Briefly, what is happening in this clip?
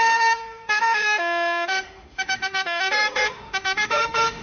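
Multi-tone telolet horn on a bus playing a tune in quick, short notes.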